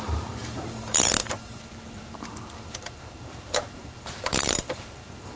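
Ratchet wrench clicking in three short bursts as the motorcycle's front fork pinch bolts are tightened, with one faint single click between.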